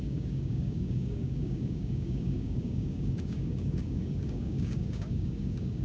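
Steady low rumble of cabin noise inside an Airbus A321neo descending toward landing: engine and airflow noise heard through the fuselage.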